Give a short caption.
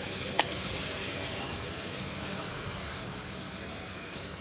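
A motor vehicle's engine running.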